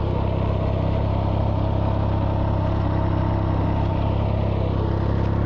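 A 2021 Can-Am Ryker Rally's 900 cc three-cylinder engine idling steadily.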